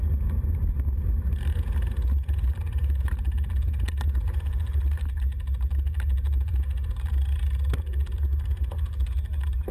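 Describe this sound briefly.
Wind buffeting the microphone of a handlebar-mounted camera on a moving road bike: a loud, steady low rumble, with a few brief knocks from road vibration.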